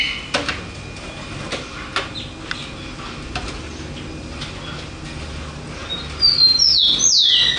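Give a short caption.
White-eyed parakeets (Psittacara leucophthalmus) calling in short sweeping calls.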